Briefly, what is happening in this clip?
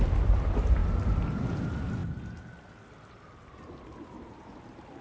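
Thunderstorm.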